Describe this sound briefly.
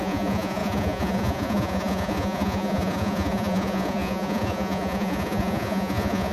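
Tractor engine running steadily, heard from the driver's seat, with a low even drone.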